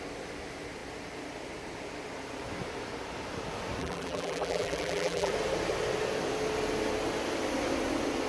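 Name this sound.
truck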